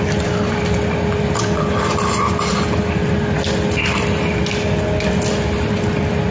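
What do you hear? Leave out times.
Close-up eating sounds: chewing and wet mouth smacks, with fingers picking at fried fish and rice on a plate giving small clicks and squishes, over a steady background hum.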